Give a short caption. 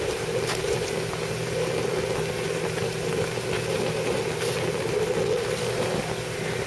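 Pellet-fired woodgas gasifier stove burning at full power with its 12-volt blower fan running: a steady low hum and rush of fan-forced flame, with a few faint ticks.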